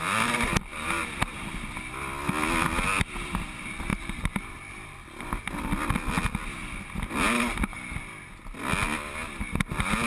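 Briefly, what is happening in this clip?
Motocross bike engine revving up and down as it is ridden hard around a dirt track, the pitch rising under throttle and falling on each gear change or corner.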